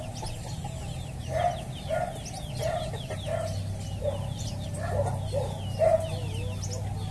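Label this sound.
chicken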